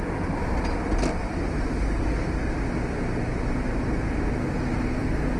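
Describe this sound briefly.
Steady low rumble of a car's engine and road noise, picked up by a camera on the dashboard inside the cabin, with a few faint, irregular clicks.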